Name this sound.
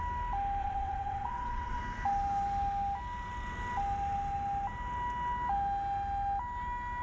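siren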